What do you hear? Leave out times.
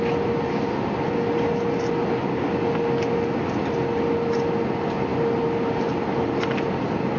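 Airbus A320 cabin noise while descending on approach: a steady rush of airflow and engine sound, with a steady droning tone that wavers slightly.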